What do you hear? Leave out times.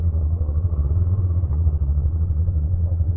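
Motorcycle engine running as the bike rides along the street: a steady low rumble.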